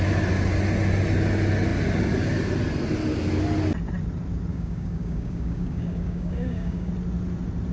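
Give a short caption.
A car driving through deep floodwater in the rain: water washing and spraying against the body over the engine's low, steady drone.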